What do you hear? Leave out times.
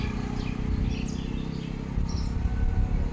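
Small birds chirping and calling over and over, over a low steady rumble.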